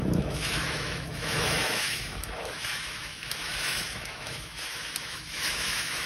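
A sudsy sponge squeezed by gloved hands in a basin of soapy water: wet squishing and foam crackle that swell and fade with each squeeze, with a few small sharp ticks.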